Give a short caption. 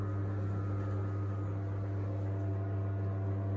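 A Hobart commercial dishwasher hums steadily at idle after its wash cycle, a low electrical hum with a faint hiss over it.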